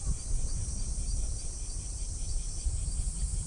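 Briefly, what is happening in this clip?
Low, uneven rumble under a steady high-pitched buzz of summer insects.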